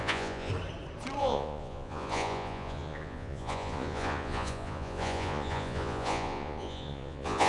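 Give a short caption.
A squash ball being struck by rackets and smacking off the walls of a reverberant court.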